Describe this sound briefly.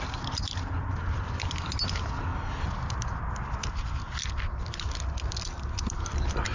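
Metal climbing hardware (carabiners and lanyard fittings) clinking and clicking as it is handled and clipped, in many short, sharp clicks scattered throughout, over a steady low rumble.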